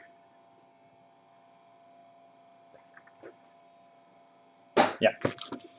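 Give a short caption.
Foil-wrapped trading card packs sliding out of a cardboard blaster box and tapping down onto a glass tabletop.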